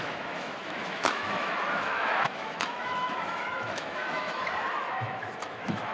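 Badminton rally: about five sharp racket hits on the shuttlecock, roughly a second apart, over a steady murmur of the arena crowd.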